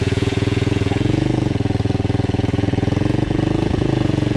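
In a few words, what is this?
motorcycle engine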